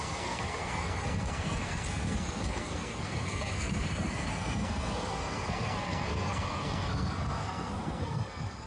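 Long multi-section tram passing close by on snow-covered rails: a steady rumble of wheels and running gear, with a faint steady whine that slides slightly down in pitch near the end. Wind buffets the microphone.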